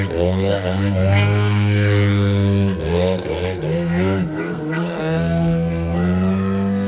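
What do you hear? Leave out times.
Radio-controlled model airplane's motor and propeller running in aerobatic flight, its pitch dipping and rising again several times as the plane manoeuvres and passes, over a steady low drone.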